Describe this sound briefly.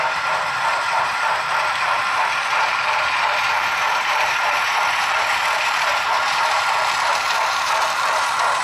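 HO scale model freight cars and a diesel locomotive rolling along the track.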